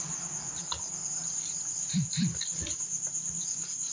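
Spatula mixing wet, cornstarch-coated chicken pieces in a stainless steel bowl, with a click about a second in and two soft, loud thumps a little after two seconds. Crickets chirp steadily and high in the background.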